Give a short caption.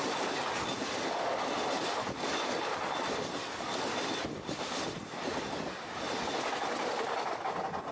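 Indian Railways passenger coaches passing at speed close by, their steel wheels clattering rhythmically over the rail joints amid a steady rushing roar.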